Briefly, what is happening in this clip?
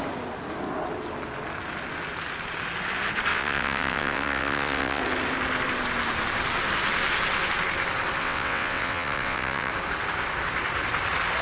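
Heavy truck's diesel engine running, its pitch rising and falling, under a strong hiss that drops away briefly a few times.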